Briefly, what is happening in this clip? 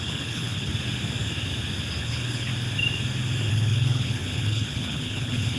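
Night chorus of crickets and other insects, a steady high buzz.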